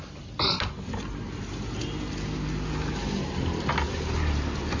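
A window shutter is pushed open with a short clatter just under a second in, followed by a steady low rumble of outdoor background that slowly grows louder.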